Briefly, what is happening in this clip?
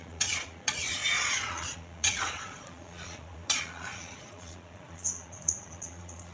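Spoon stirring chickpea curry (chana masala) in a pan.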